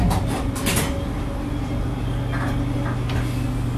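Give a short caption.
Inside a British Rail Class 507 electric multiple unit at a station stop: a steady low hum from the unit's equipment.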